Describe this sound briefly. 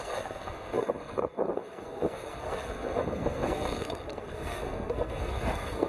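Water rushing and splashing along the hull of a Core Sound 17 sailboat driving through chop on a reach, with spray coming over the bow and wind buffeting the microphone.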